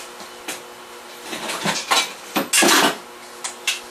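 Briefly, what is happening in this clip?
Loose metal compressor parts clattering and clinking as they are rummaged through and handled.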